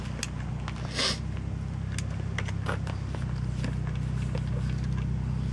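Steady low hum of an idling engine, with scattered light clicks and a short rustle about a second in.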